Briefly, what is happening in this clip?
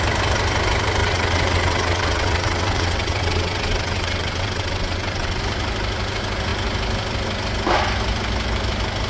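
SsangYong Korando's engine idling steadily, heard from beneath the car.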